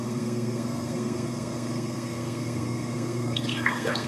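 Electric pottery wheel motor running with a steady hum while the wheel spins. A few short clicks come near the end.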